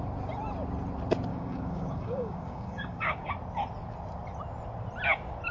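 Dutch Shepherd puppy yipping while chasing a lure on a line: about five short, high yips from halfway through, the two loudest near the end, over a steady low hum, with a single sharp click a second in.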